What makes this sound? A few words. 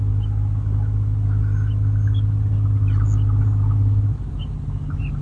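birds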